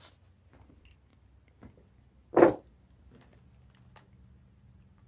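Footsteps crunching over rubble and debris on a basement floor, as faint scattered clicks and crunches, with one loud short thump about two seconds in.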